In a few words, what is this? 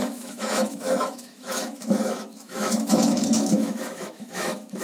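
knife on metal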